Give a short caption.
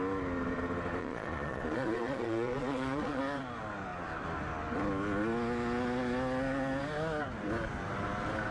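Yamaha YZ250's single-cylinder two-stroke engine under hard riding, its pitch climbing and dropping again and again as the throttle is opened and closed.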